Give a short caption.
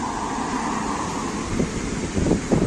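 Outdoor road sound: steady traffic noise with wind buffeting the microphone.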